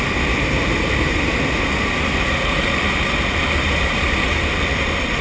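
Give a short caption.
Steady drone of a jump plane's propeller engine in flight, mixed with wind rushing past the open cabin door.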